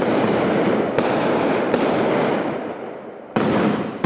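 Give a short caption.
Multi-shot consumer firework cake, OMG Fireworks' 'OMG 19', firing a long run of aerial shots.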